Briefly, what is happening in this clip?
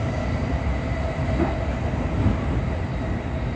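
Running noise inside a moving commuter train carriage.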